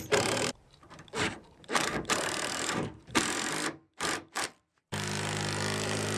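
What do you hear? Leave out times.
Makita cordless impact driver driving lag bolts through steel angle brackets into timber. It runs in a string of short bursts.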